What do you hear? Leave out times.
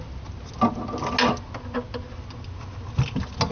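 Hand tools working on the steel chain-case cover of a Bobcat 743 skid steer: scattered clinks, taps and scrapes of metal on metal, with a few longer scraping noises.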